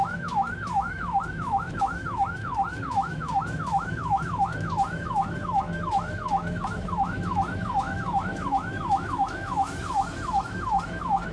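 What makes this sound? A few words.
ambulance siren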